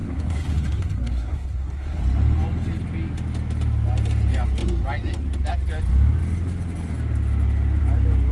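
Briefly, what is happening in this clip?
1943 Willys MB's four-cylinder flathead engine running as it crawls over rock, its low note rising and falling, with people's voices talking over it at intervals.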